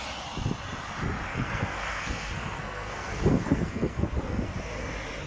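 Wind buffeting the microphone in irregular low thumps, thickest about midway through, over a steady outdoor rushing noise.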